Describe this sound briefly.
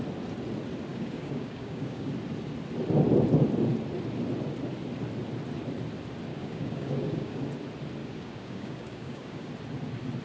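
Thunderstorm: steady heavy rain hissing on the patio and lake.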